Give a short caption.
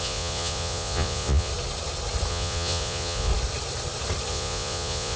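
Steady hiss of water running through the sink and drain while the new connections are checked for leaks, with scattered knocks and bumps from hands and pipes.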